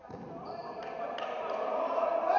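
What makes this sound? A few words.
voices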